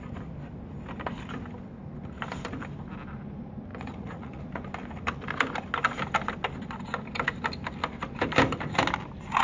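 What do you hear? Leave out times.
Irregular plastic clicks, knocks and rattles from hands handling a black plastic module and its ribbon cable, working it free of a large-format printer's plastic housing.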